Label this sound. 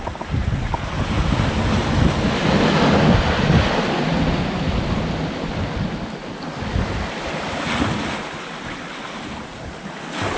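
ocean waves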